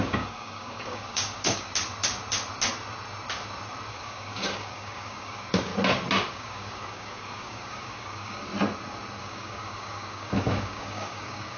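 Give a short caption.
Wooden spoon stirring a coconut-milk vegetable curry in a wok: scattered sharp clicks and knocks, some in quick runs of four to six.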